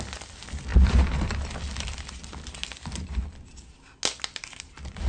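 Hands squeezing and grinding crumbled, brick-hard gym chalk blocks mixed with glitter and coloured powder: uneven gritty crunching and crumbling, with a sharp snap of a chunk breaking a little past four seconds in.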